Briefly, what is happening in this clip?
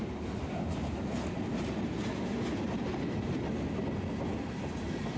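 Kansas City Southern freight train's cars rolling past at close range (gondolas, a covered hopper and boxcars): a steady loud rumble of steel wheels on rail with scattered clicks and clanks.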